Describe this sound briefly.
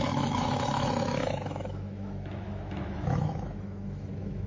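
Loud roaring in a film soundtrack over a steady low drone.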